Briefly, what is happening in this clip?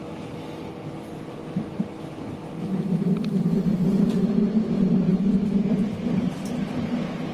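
Regional express train running, heard from inside the carriage: a steady low rumble from the track with a constant hum and a few sharp clicks.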